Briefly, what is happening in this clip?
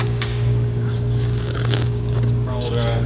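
Scattered clicks and clunks of a 2009 Nissan Versa's hood being unlatched and lifted open, over a steady low hum.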